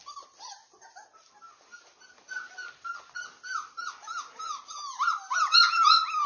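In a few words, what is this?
puppy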